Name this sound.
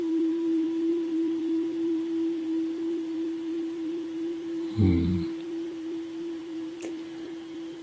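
bell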